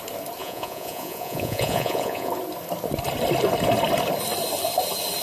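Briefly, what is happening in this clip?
Underwater scuba breathing.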